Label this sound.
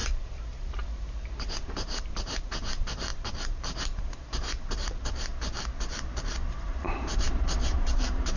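sanding stick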